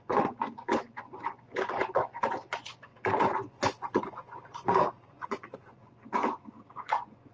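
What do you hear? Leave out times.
Plastic and cardboard packaging of a trading-card hobby box being handled and opened, with irregular crinkling, rustling and small clicks in uneven bursts.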